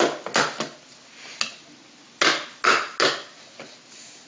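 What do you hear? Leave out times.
Sharp plastic clacks as a toddler knocks her spoon, plastic bowl and sippy cup against a high-chair tray: about eight separate knocks.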